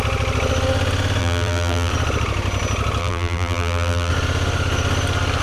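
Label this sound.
motorcycle engine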